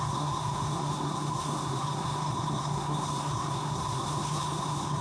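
Gravity-feed dual-action airbrush hissing steadily as air flows through it, the trigger held down for air and pulled back only slightly to spray super-fine lines close to the paper. A steady low hum runs underneath.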